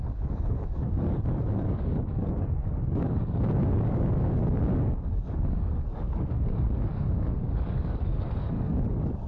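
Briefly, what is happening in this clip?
Wind rumbling steadily on the microphone, with waves breaking on the shore beneath it.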